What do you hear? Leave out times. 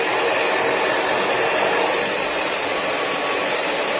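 Handheld hair dryer running steadily, blowing air onto hair: an even, unbroken whoosh with a faint steady hum in it.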